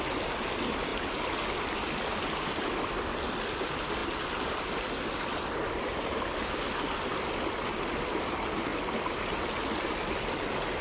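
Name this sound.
river rapids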